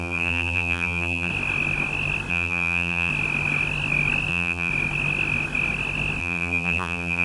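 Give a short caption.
Continuous high-pitched trilling of a nightime animal chorus, held at one steady pitch and wavering slightly, over a low steady hum.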